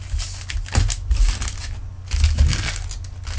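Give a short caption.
Foil wrappers of Topps Chrome baseball card packs crinkling and rustling as the packs are shuffled and stacked by hand on a tabletop.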